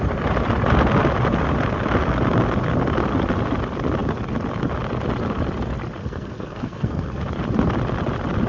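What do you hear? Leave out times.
Wind buffeting the microphone over choppy water, with water splashing, swelling in gusts.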